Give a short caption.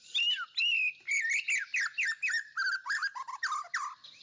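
White-rumped shama (murai batu, a Bornean bird) singing loud bursts of rising and falling whistles and fast chattering notes.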